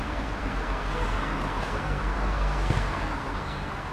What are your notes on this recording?
men playing basketball late in the evening. a different group talking nearby. (sony d50)